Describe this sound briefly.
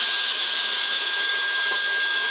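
Canister vacuum cleaner running steadily with a thin high whine, sucking crumbled old foam off a bare car headliner board.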